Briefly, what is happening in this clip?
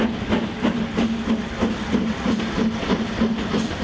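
Castle-class steam locomotive 7029 'Clun Castle' working hard, its exhaust beating sharply and evenly.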